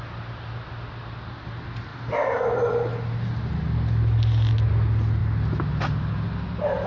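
A dog barks twice, about four and a half seconds apart, each bark short and falling in pitch. Under the barks runs a low engine rumble that swells in the middle, as of a vehicle passing close by.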